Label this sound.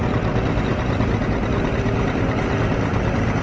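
tractor engine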